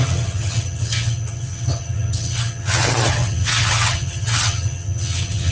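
Plastic cling film crinkling and rustling in several soft bursts as hands press and shape a log of cookie dough wrapped in it, over a steady low hum.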